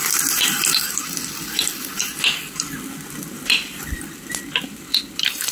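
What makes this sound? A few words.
running water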